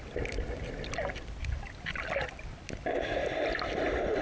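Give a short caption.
A swimmer breathing heard through an underwater GoPro housing.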